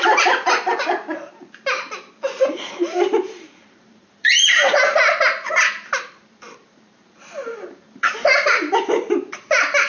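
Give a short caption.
A toddler and a woman laughing hard together in repeated bursts, with brief pauses between the fits.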